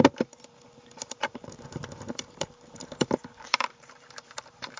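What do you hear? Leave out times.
Scattered metal clicks and clinks as long screws are dropped through the corners of a small aluminium alternator housing and the unit is handled.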